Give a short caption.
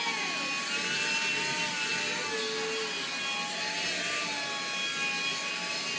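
Black & Decker cordless handheld vacuum running, a steady motor whine that wavers in pitch now and then, its nozzle rubbing over the carpet.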